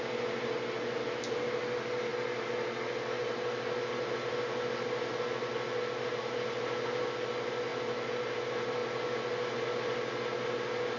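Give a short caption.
Metal lathe running and taking a light four-thousandths finishing cut on a tapered pin: a steady mechanical hum with one strong tone.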